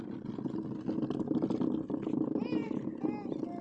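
Plastic chair legs scraping and grinding across a rough concrete floor as a toddler pushes the chair along, a steady rough scrape with short high voice calls over it about two thirds of the way in.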